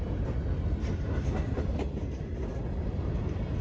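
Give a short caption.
Freight train cars rolling past at close range: a steady, loud rumble of steel wheels on rail, with repeated clickety-clack as the trucks cross rail joints.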